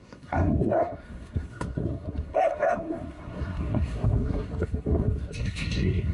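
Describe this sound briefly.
A dog barking a few short times, mixed with people's calls to the cattle, over bursts of loud low rumbling noise.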